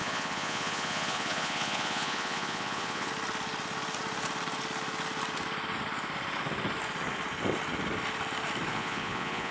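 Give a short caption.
Small petrol engine of a concrete power trowel running steadily at constant speed.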